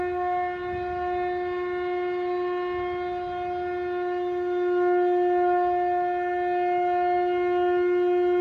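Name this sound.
conch shell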